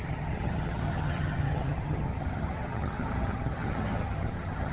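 Road traffic: a steady low engine hum with the rush of passing vehicles.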